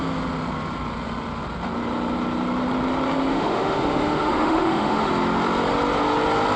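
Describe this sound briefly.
BMW race car engine at racing speed, heard from inside the stripped cabin, its revs climbing and dropping again and again as it shifts through the gears and slows for corners.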